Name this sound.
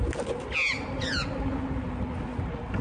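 magpie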